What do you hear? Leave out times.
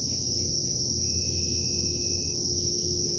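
A steady chorus of crickets.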